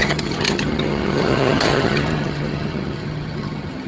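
Thin plastic bag rustling and crinkling while a new motorcycle ignition coil is taken out of it and handled, with small scattered clicks and one sharp click about two seconds in, over a steady low hum.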